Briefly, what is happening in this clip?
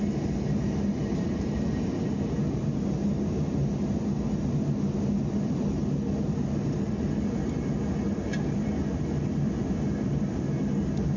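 Steady in-flight airliner cabin noise.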